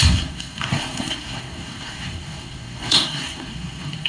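Close-up eating sounds of a person chewing crab meat and sucking it from her fingers. There are two sharp clicks, just after the start and about three seconds in, with a few fainter ones in between.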